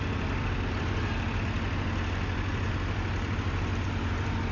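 New Holland 3600 All Rounder tractor's diesel engine running steadily at an unchanging engine speed, heard from on the tractor, with other tractor engines running alongside.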